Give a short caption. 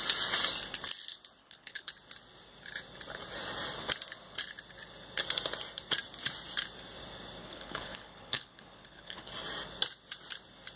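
Snap-off utility knife blade cutting through paper: a run of short, irregular clicks and scratches as the blade is drawn along the leaf outlines.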